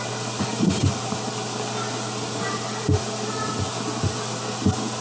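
Background noise: a steady low hum with about six dull, irregular thumps, the loudest about a second in and about three seconds in.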